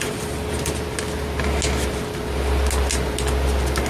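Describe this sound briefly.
A sheet of origami paper being handled and folded between the fingers: scattered crisp crackles and light taps of the paper. A faint steady hum runs underneath.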